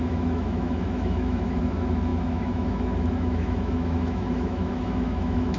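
Steady machine hum with a faint high whine over it, unchanging throughout, with two small clicks near the end.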